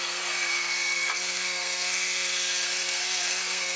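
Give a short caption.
Kubota compact tractor's diesel engine running at a steady speed.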